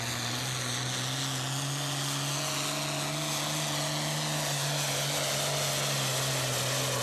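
International 1466 pulling tractor's turbocharged diesel running flat out under load as it drags a weight-transfer sled. A steady, heavy engine drone is topped by a high whine that slowly shifts in pitch.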